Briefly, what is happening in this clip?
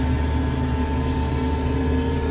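Kioti RX7320 tractor's diesel engine running steadily under load while pulling a disc-chisel plow, heard from inside the cab: an even drone that holds one pitch.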